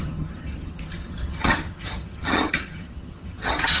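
A tangled string of wire fairy lights being pulled apart by hand, the wire and its little bulbs scraping and ticking: a few short rustles, the loudest near the end.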